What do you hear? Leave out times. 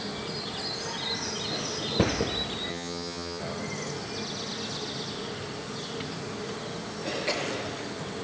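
Didgeridoo playing a steady drone, with four bursts of high, rapid, cricket-like chirping trills over it and a couple of sharp knocks.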